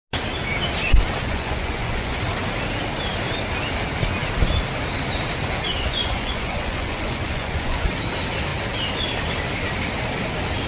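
Birds chirping, short high calls scattered through a steady hiss of outdoor background noise, with one sharp low thump about half a second in.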